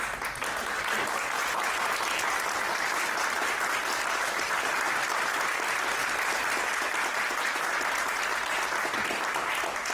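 Audience applauding: a few scattered claps, then full steady applause from about half a second in that dies away near the end.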